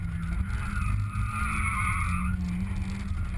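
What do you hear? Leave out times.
Honda S2000's four-cylinder engine heard from inside the open cockpit during an autocross run, revving up and falling back again and again through the cone course.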